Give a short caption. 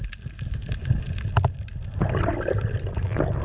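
Muffled underwater water noise heard through a diving camera housing.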